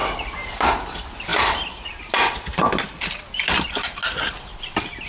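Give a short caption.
Machete chopping firewood on a wooden block.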